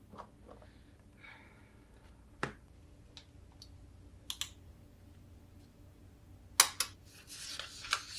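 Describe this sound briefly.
Scattered clicks and knocks of a clear plastic clipboard storage case being unlatched and opened on a glass desk, with scissors and a marker shifting inside.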